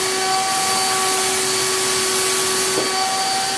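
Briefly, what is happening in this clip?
CapSpray HVLP turbine sprayer running continuously while shellac-based primer is sprayed through its Titan Maxum II gun. It makes a steady whine over a rush of air, and the whine drops in and out now and then.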